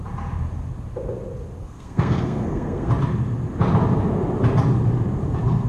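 Low, steady rumble of traffic on the road bridge overhead, heard from underneath, with a sudden heavy thump about two seconds in and another swell in the rumble a second and a half later.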